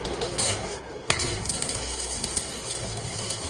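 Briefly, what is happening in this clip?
Stick-welding arc from a small EENOUR MIG-120L welder in electrode mode.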